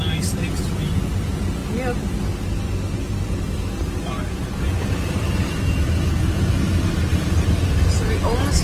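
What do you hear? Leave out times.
A box truck's engine and road noise heard from inside the cab while driving: a steady low rumble.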